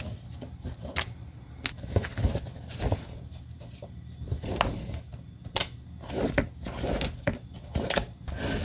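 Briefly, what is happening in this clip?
Flat shoelaces being pulled out through the metal eyelets of a white leather sneaker by gloved hands.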